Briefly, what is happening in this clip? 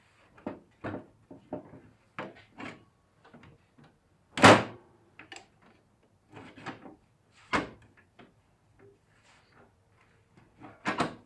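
Irregular knocks, clicks and clatter of objects being handled and set down, dozens of separate hits with no steady rhythm.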